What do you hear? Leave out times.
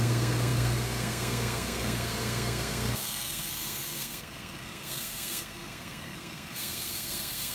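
A cobbler's finishing machine running with a steady hum while a leather boot is held against its spinning sanding and buffing wheels, giving a hiss of abrasion.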